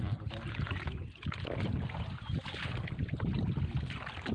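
Shallow seawater sloshing and splashing as someone wades among rocks, with wind buffeting the microphone and irregular knocks.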